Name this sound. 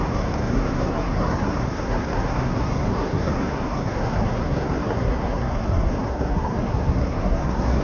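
weir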